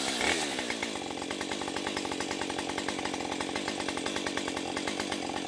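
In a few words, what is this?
chainsaw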